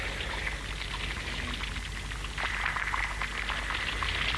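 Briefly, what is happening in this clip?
Scratching and scraping at a wooden door.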